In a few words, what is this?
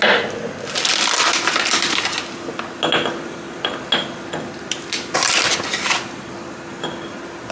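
knife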